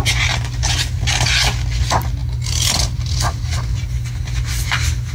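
Pages of a hardcover picture book being leafed through and turned: a run of dry paper rustles and swishes over a low steady hum.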